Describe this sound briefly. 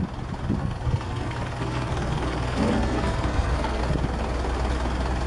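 Mitsubishi Fuso Canter dump truck's diesel engine running steadily while the raised tipper body is lowered.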